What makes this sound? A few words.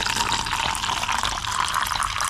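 liquid pouring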